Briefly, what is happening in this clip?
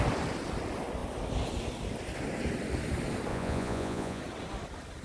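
Sea surf breaking and washing up a sandy beach, with wind rumbling on the microphone.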